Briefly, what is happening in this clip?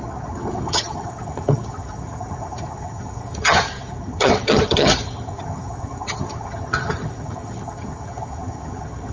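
Crickets or other insects trilling steadily.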